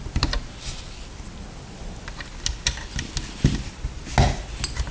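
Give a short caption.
Plastic LEGO bricks clicking and clacking as they are handled and pressed together, building an ambulance from transparent light-blue and white bricks.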